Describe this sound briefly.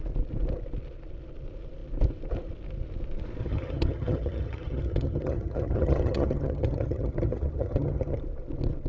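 Wind buffeting the microphone of a moving action camera, with scattered rattling clicks and a steady low drone as it travels over a gravel dirt track.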